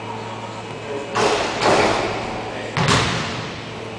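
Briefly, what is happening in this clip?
Basketball thuds on a hardwood gym floor, eight or so at irregular intervals, some in quick pairs, each ringing on in the echo of a large hall.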